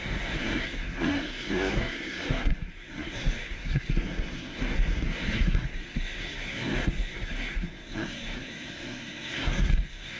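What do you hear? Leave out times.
Motocross dirt bike engine revving up and falling off again and again as the rider accelerates and backs off around the track, heard from a helmet camera with wind rushing over the microphone. Sharp thuds from bumps and landings break in now and then.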